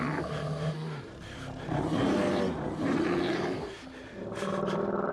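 Monster roars and growls, pitched and gliding. The loudest is a roar that rises and falls about two seconds in.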